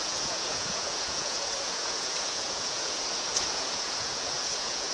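Steady rushing hiss of floodwater running across a road, with faint distant voices and a single short click about three and a half seconds in.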